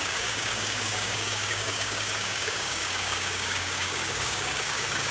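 Artificial rock waterfall pouring down a concrete rock wall into a swimming pool: a steady rushing splash of water, with a steady low hum underneath.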